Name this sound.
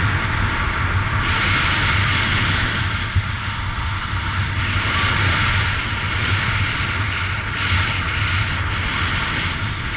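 skiing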